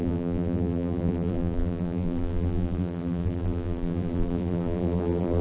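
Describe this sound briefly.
A steady, low rushing noise drone, like wind or distant surf.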